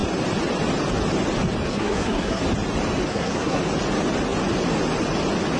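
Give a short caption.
Muddy floodwater rushing down a wadi channel: a loud, steady noise of fast-running water.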